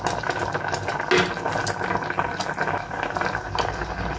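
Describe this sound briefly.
Thick rice-and-milk payesh simmering in a metal pot, with many small irregular bubbling pops.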